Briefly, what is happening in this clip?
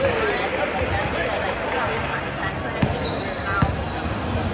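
Volleyball rally: repeated sharp slaps of hands striking the ball on serves, passes and attacks, with players shouting calls to each other.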